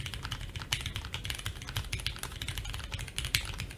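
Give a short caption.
Continuous fast typing on a mechanical keyboard.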